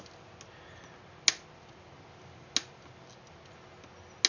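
Xuron flush cutters snipping the excess leads of freshly soldered transistors on a circuit board: three sharp snips a second or so apart, with a fainter click just after the start.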